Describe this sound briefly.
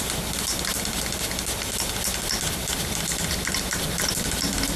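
Rapid, irregular light clicking and ticking as the metal handwheel of a Proxxon KT70 X/Y table is turned by hand, unscrewing the lead screw out of its nut.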